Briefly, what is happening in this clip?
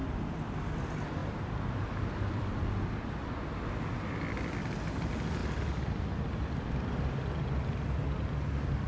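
City traffic hum and wind buffeting the microphone, mixed with the low, wavering engine drone of an excursion boat turning and pulling away on the canal.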